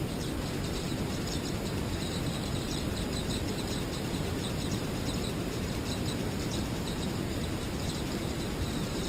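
Tree swallows chirping at the nest box: a rapid, even run of short high calls over a steady low background rumble, fading out near the end.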